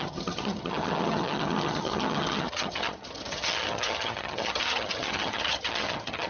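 Anchor chain running out fast over the side of a boat, a dense continuous clatter of metal links, which stops suddenly near the end as the chain runs out.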